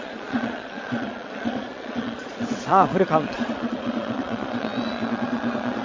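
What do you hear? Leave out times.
Baseball stadium crowd noise with a steady rhythmic beat.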